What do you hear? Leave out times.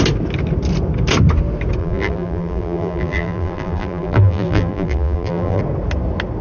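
Lexus remote-key fobs handled in the hand.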